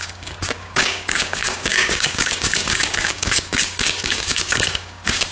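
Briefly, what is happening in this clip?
A deck of large reading cards being shuffled by hand.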